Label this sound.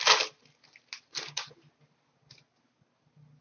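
card pack wrapper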